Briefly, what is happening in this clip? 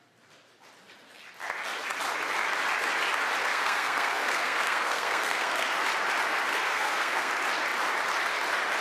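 Audience applauding.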